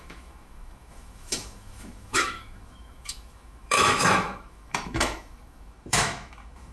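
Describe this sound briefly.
Kitchen handling noises: scattered light knocks and steps.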